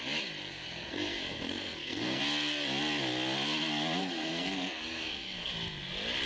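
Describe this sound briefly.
Dirt bike engine revving up and falling back over and over as it is ridden, pitch climbing and dropping with each throttle change and shift, with steady wind rush on the onboard microphone.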